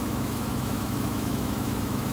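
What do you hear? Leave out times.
Engine of the wooden water bus Tuula II running steadily, heard from its deck: an even, low drone with a fine regular pulse.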